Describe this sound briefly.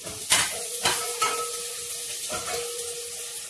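Chopped garlic sizzling in hot cooking oil in a stainless steel pot, with a few sharp knocks of the spatula against the pot as it is stirred.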